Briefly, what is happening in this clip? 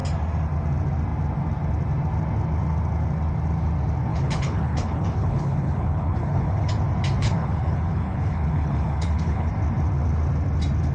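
Tram running along its track, heard from the driver's cab.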